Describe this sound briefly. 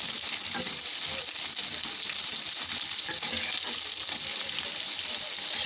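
Sliced spiny gourd (chathail) sizzling steadily in hot oil in a non-stick frying pan while a spatula stirs it, scraping the pan now and then.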